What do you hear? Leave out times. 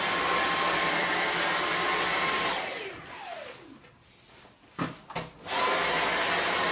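Dyson V6 Fluffy cordless stick vacuum running with a steady high whine while its soft-roller head vacuums a hard floor.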